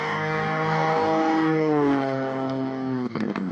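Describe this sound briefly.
Rally cars driven flat out along a special stage, three passes one after another, each engine revving hard with quick dips in pitch at gear changes and lifts off the throttle.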